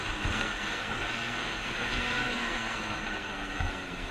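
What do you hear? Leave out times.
Arctic Cat ATV engine running while the quad is ridden, its pitch rising and falling with the throttle.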